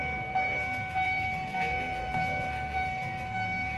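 Railway level-crossing warning bell ringing in a steady repeating rhythm, about one and a half strikes a second, each strike ringing on in a held tone, over a low rumble.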